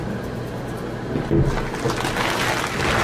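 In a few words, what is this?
bubble mailer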